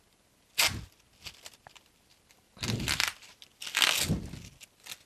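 Tape and plastic packaging being torn off and crinkled in several short bursts, the loudest about three and a half seconds in.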